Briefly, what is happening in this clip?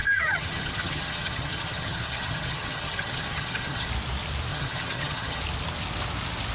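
Ground-jet water fountain spattering onto wet paving, a steady hiss of falling water.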